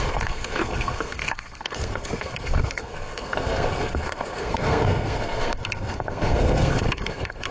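Water sloshing and slapping against a small fishing boat's hull, with wind buffeting the microphone in low rumbles, strongest about two and a half and six seconds in. Many scattered sharp clicks and knocks sound throughout.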